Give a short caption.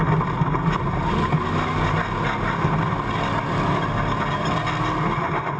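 Stroked LS V8 of a rear-engined tube-chassis rock bouncer, heard from inside its cage, running hard under acceleration.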